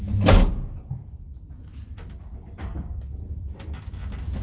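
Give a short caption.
Old ZREMB licence passenger lift in motion: a steady low rumble from the car and its machinery, with scattered clicks and knocks.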